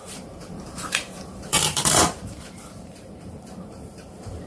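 Kitchen scissors cutting through a toasted sliced-bread pizza, with two loud snips close together about one and a half seconds in and a few small clicks around them.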